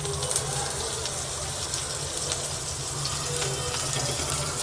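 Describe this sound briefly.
Shami kababs shallow-frying in hot oil on a tawa griddle: steady sizzling with scattered crackles and spits, over a low steady hum.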